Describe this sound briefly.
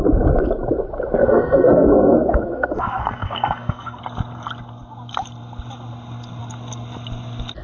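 pBone plastic trombone played underwater, heard through the water.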